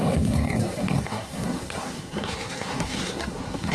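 A yak bull gives a low call in about the first second. After it come a few faint scattered clicks.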